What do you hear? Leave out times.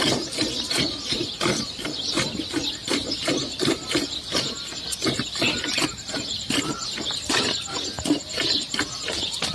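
Hand milking of a cow.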